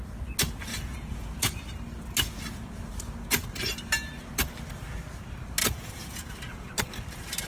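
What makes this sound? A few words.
digging tool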